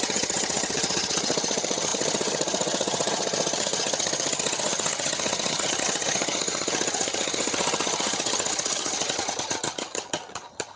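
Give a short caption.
Corded electric demolition hammer (jackhammer) breaking rock, a steady rapid pounding of the chisel into stone.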